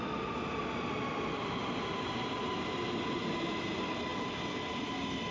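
Siemens Inspiro metro train pulling into an underground station and slowing: a steady rumble of wheels on rail, with a whine of several tones that glides slowly down in pitch as it brakes.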